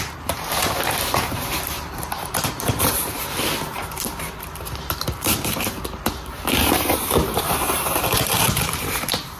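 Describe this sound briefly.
Plastic packaging crinkling and tearing, with irregular clicks and taps of small pieces being handled, as a toy kitchen set is unboxed.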